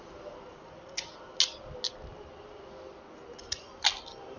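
Small knife peeling sweet potato skin by hand: a few short, quiet scrapes and clicks against near silence, the loudest near the end.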